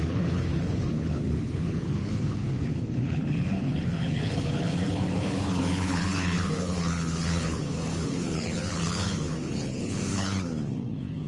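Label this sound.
dirt bike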